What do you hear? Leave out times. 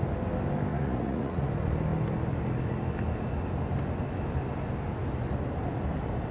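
Steady evening chorus of crickets, a high-pitched trill that pulses evenly throughout, over faint low background noise.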